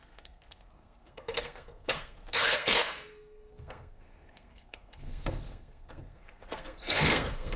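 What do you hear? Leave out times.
Cordless drill/driver running bolts into a small-engine recoil starter cover, in several short runs with handling sounds between.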